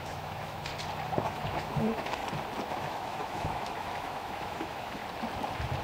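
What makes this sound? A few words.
ambience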